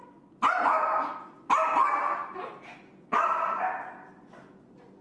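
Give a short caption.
A small dog barking.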